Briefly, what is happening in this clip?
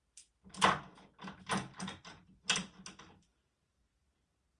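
Plastic Lego-brick mechanism of a candy machine clicking and clattering as it is worked by hand, in irregular bursts of brick-on-brick knocks and rattles with silent gaps between them.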